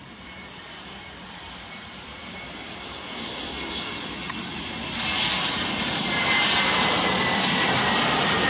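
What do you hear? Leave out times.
Airbus A320neo with Pratt & Whitney PW1100G geared turbofan engines landing.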